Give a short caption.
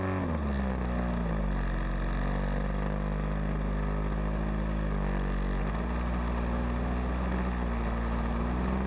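Radio-controlled model airplane's engine heard from a camera on board.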